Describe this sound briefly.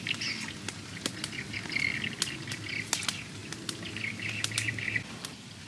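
Birds calling in the background, with scattered sharp clicks and knocks of snail shells being handled and dropped into a clay pot.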